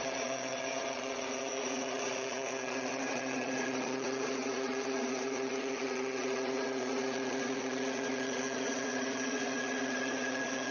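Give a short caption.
Mini rice mill machine running steadily while milling paddy: a constant machine hum with several steady tones over a rushing of grain.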